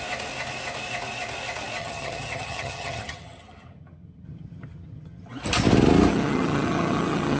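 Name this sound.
generator engine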